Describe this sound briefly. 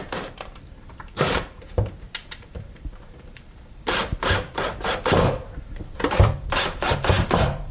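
Cordless DeWalt drill driving a screw through the aluminium side of a recessed medicine cabinet, in short stop-and-go bursts with a rasping, clicking grind as the screw bites.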